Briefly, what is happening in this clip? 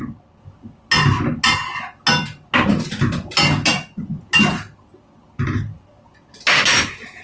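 A metal spoon clinking and scraping against a frying pan of simmering curry as it is stirred: irregular knocks, a few louder ones, with short pauses.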